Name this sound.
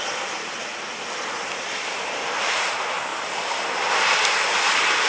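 jet engine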